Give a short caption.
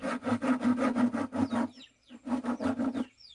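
A machine hums steadily.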